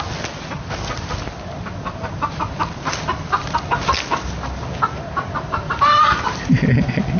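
A bird clucking: short calls repeated over and over, with one longer call about six seconds in, followed by a low thump.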